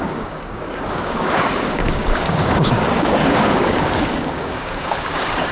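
Sea waves washing against shore rocks, swelling louder in the middle, with a few sharp clicks.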